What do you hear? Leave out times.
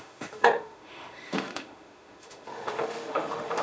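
Metal clanks and knocks from handling a cement mixer's chain drive and small engine.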